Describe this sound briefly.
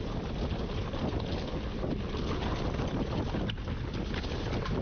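Wind rushing over the camera microphone while a mountain bike rolls down a dry dirt and gravel trail, with a steady low tyre rumble and scattered clicks and rattles from the bike jolting over stones.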